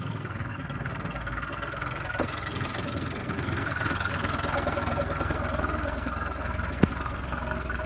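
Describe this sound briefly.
Road and engine noise from inside a small moving passenger vehicle in traffic.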